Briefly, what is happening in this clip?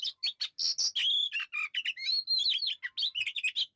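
Oriental magpie-robin (kacer) singing loudly and without pause: a fast run of whistled, sweeping notes mixed with rough, rasping rattles, the harsh 'besetan' that kacer keepers prize, delivered in the frenzied 'konslet' style.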